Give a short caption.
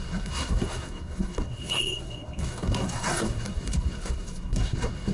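Irregular knocks, clicks and rattles of hawk travel boxes and gear being handled.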